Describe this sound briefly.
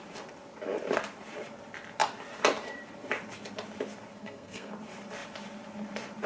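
Small makeup items such as a lipstick, a pencil and an eyeshadow being picked up and set down: scattered light clicks and taps with soft rustling in between.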